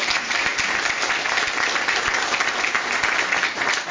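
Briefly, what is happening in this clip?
Audience applauding.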